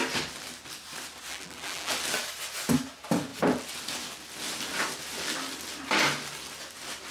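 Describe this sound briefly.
A computer case being unboxed: plastic wrap crinkling and foam packing blocks rubbing and squeaking against the cardboard box, with a few sharp knocks as the case is handled.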